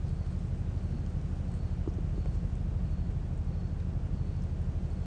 stromboli, ginostra, solar power station - autunm evening
autunm evening, ginostra, stromboli. hum of a solar power station, wind.